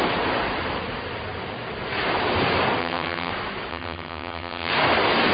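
Ocean waves washing in, the rush of water swelling up three times, about every two and a half seconds.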